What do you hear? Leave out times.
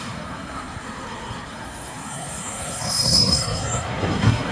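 Autocar ACX garbage truck with a New Way Roto Pac automated side-loader body working curbside carts: the engine speeds up and settles again as the hydraulic arm lifts, dumps and sets down a cart, with sharp knocks and an air-brake hiss.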